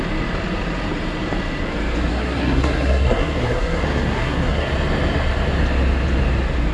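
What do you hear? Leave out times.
Jeep Wrangler JL driving slowly along a dirt and rock trail.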